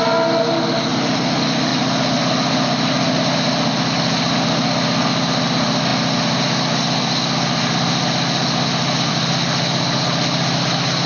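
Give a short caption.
SŽ 664 diesel-electric locomotive, with its EMD 645 two-stroke V16 engine, running steadily under load as it hauls a freight train past.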